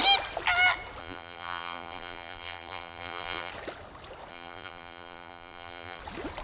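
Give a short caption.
Flamingo flock calling.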